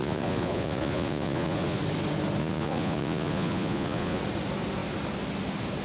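Helicopter in flight at a distance: a steady rushing hum with faint low tones, growing slightly fainter.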